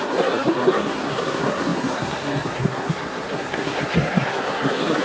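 Water washing and splashing along a small sailboat's hull: a steady hiss with fine, crackling splashes and little low rumble.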